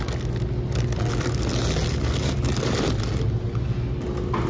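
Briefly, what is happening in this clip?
Plastic potato-chip bag crinkling as it is handled, over a steady low hum.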